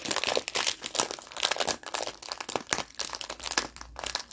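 Thin clear plastic packaging crinkling as it is handled, a quick, irregular run of small crackles.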